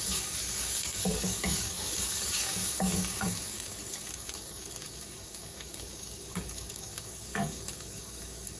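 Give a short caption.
Shrimp and scrambled egg sizzling in a hot nonstick wok, with a wooden spatula stirring and scraping the pan.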